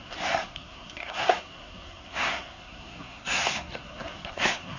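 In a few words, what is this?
dog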